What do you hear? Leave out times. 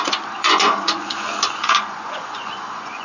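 Ratchet wrench clicking in quick runs of sharp ticks as bolts on a riding mower's seat bracket are worked loose, with metal tools clinking.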